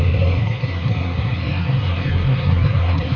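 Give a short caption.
A steady low engine hum.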